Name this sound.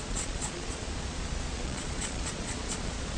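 fritter crunch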